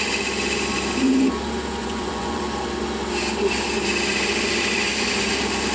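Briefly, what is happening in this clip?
Warco metal lathe running while its cutting tool takes a facing cut across a metal pulley blank, with a steady machine hum and a hiss of cutting.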